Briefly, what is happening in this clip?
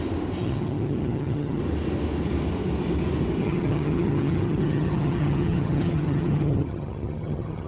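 Berlin U-Bahn train running into an underground station.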